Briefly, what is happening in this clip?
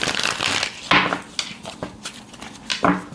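A deck of tarot cards being shuffled by hand: scattered soft taps and flicks of cards.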